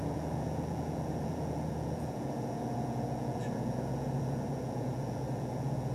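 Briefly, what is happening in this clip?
2017 Camaro ZL1's supercharged 6.2-litre LT4 V8 running low, near idle, at about 1,000 rpm as the car rolls slowly, with a steady low hum.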